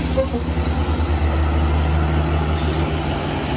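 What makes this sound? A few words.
dump truck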